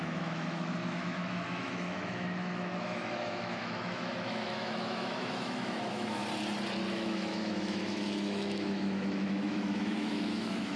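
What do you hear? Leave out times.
Several pickup-truck race engines running hard on a dirt oval, continuous and loud. Their pitch rises and falls as the trucks accelerate down the straights and lift for the turns.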